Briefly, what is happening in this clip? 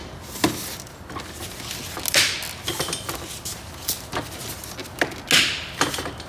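Plastic clips of a Toyota Camry front grille snapping into the bumper cover as the grille is pushed down: several sharp clicks.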